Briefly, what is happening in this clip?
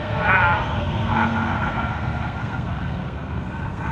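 Wavering, bleat-like cries with a trembling pitch: two short ones.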